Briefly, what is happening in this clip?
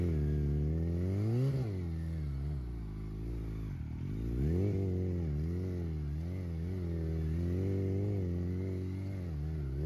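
Stunt motorcycle engine revving up and down again and again while the bike is held in wheelies.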